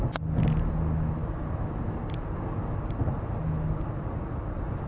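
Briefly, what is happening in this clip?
Steady engine and tyre drone of a car cruising at freeway speed, heard from inside the cabin, with a low hum that comes and goes and a few brief clicks.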